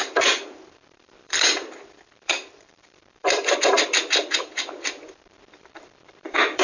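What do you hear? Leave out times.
Small metal hardware (bolts, nuts, washers and a small wrench) clicking and knocking against a plywood jig block and the wooden workbench as the jig is assembled by hand. The clicks come singly and in short clusters.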